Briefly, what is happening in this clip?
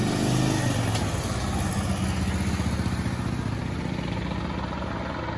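Military helicopter hovering at a distance, its rotor and engine making a steady hum.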